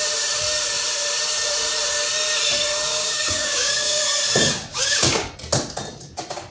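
Small four-propeller toy drone's motors buzzing in a steady, high whine while it hovers. About four and a half seconds in the whine cuts off suddenly and several quick clattering knocks follow.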